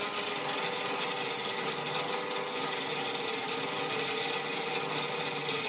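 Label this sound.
wood lathe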